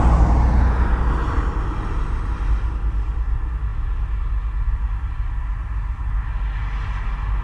Sirutėnai, Lithuania, in a concrete tube
old concrete electricity pole lying in a meadow. small mics in it.